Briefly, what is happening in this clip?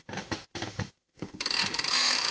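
Socket ratchet clicking in short, uneven strokes as it turns a stiff distorted-thread (centerlock) locknut onto a steel bracket bolt, with metal clinks of the wrenches. The nut cuts its own threads as it tightens and resists turning.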